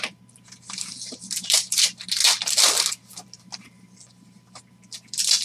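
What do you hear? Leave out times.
Foil trading-card packs being torn open and their wrappers crinkled, one after another.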